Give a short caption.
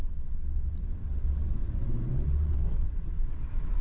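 Car engine and road noise heard from inside the cabin while driving in town traffic: a steady low rumble.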